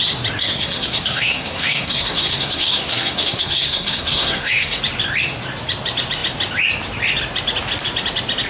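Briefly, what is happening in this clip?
Songbirds chirping: many short, sharp, high notes coming irregularly, over a steady high-pitched buzz.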